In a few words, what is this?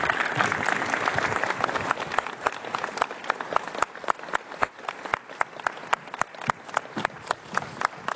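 crowd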